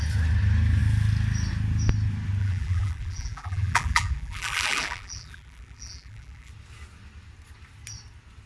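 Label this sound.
budgerigar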